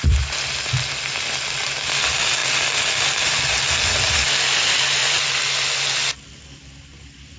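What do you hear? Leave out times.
Broccoli frying in oil in a pan.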